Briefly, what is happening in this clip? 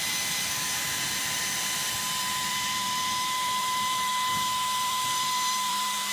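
Dell PowerEdge R710 server fan running at full speed, about 9,990 rpm, on a fan controller.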